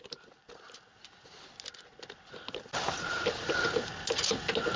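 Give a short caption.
Light metallic clicks and taps of hands working at a lathe's three-jaw chuck, handling small turned metal parts and the chuck key.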